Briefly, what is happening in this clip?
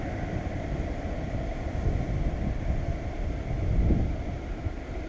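Wind buffeting a GoPro's microphone in a steady low rumble.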